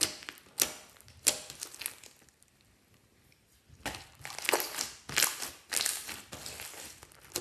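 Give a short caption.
Hands squishing, pressing and stretching a large batch of fluffy slime with small beads mixed through it, giving sharp wet clicks and pops that come in runs with quieter spells between them.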